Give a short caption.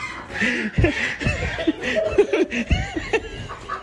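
People snickering and stifling laughter under their breath, with bursts of giggling.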